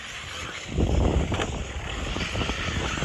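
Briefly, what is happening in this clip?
Radio-control off-road racing buggies running on a dirt track, heard as a steady hiss.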